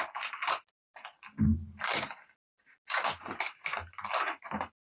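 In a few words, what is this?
trading cards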